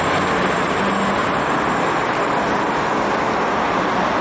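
Steady highway traffic noise: tyres and engines of passing cars and trucks on a multi-lane road, with a heavy truck's engine tone heard in the first second or so.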